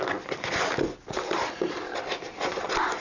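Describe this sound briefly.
Hands pulling open a tape-wrapped cardboard mailing box: irregular crackling and rustling of packing tape and cardboard, with scattered sharp clicks.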